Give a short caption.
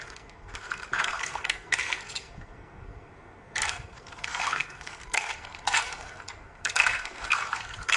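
Hard plastic toy fruit pieces clicking and clattering against each other and a plastic bowl as they are handled and set down. The clatter comes in several spells with short pauses between.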